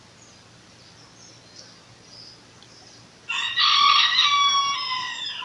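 A single loud bird call, starting about halfway through and lasting about two seconds, a brief first note then one long held note that trails off downward, over faint high chirping in the background.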